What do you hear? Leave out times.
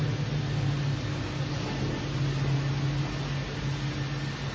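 Steady low mechanical hum of self-serve car wash equipment, with a foam brush scrubbing a car's paint.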